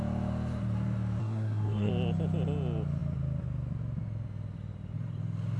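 Triumph Bonneville T100's parallel-twin engine running under way at steady low revs, heard from the rider's seat. The engine eases off briefly about four to five seconds in.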